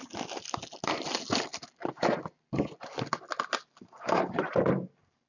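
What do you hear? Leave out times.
Sealed trading-card hobby box being cut open with scissors and unpacked: irregular crinkling of plastic shrink wrap and tearing and rustling of cardboard and pack wrappers.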